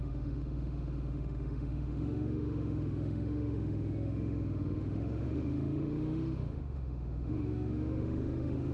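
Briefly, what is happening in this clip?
A Ducati Monster 1100 EVO's air-cooled L-twin with a Termignoni exhaust runs steadily.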